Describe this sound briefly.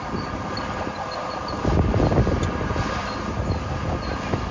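Crawler bulldozer's diesel engine running under load while its steel tracks clank and the blade pushes and scrapes through a pile of gravel.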